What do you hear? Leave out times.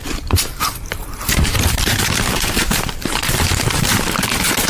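Crisps being bitten and chewed close to the microphone: loud, crackling crunches in spells, broken by a few short quieter pauses.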